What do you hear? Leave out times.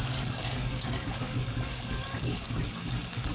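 A cooking utensil scraping and clinking against a pot several times, over a steady low hum.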